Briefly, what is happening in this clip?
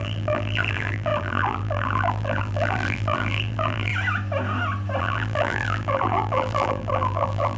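Guinea pigs calling in a fast, broken run of short chattering and rumbling sounds with scattered sharp clicks.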